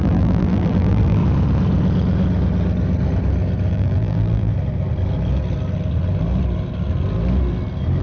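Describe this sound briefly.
Motor vehicle engine running loud with a deep, steady rumble.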